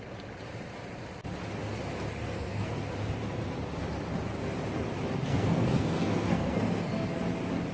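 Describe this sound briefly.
Ocean surf washing against a rocky shore, with wind on the microphone.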